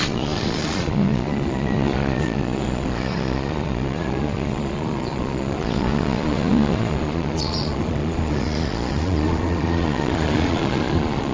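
Steady low rumbling background noise, with a few faint brief high chirps over it.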